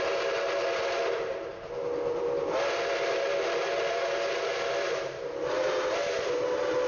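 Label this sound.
steam locomotive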